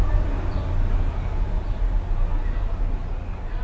vianden, chapell, bells
At the Place de Resistance behind a small and old chapell. The bell of the chapell kindly played by Dechant Feltes on a warm summer afternoon. Car traffic and people talking in the distance.
Vianden, Kapelle, Glocken
Auf dem Place de la Resistance hinter einer kleinen alten Kapelle. Die Glocke der Kapelle freundlicherweise geläutet von Dechant Feltes an einem warmen Sommernachmittag. Autoverkehr und Menschen, die in der Ferne sprechen.
Vianden, chapelle, cloches
Sur la Place de la Résistance, derrière une vieille et petite chapelle. La cloche de la chapelle, aimablement actionnée par Dechant Feltes, un chaud après-midi d’été. Le trafic automobile et des personnes qui parlent au loin.
Project - Klangraum Our - topographic field recordings, sound objects and social ambiences
Vianden, Luxembourg, 9 August 2011